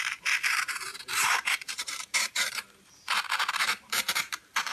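Pocketknife blade slicing through a sheet of paper in a string of short, scratchy cutting strokes.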